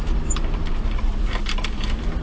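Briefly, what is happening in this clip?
Mercedes G-Class off-roader driving slowly on a rough dirt forest track. The engine note rises and falls with the throttle over a steady low rumble. Scattered clicks and rattles run over it.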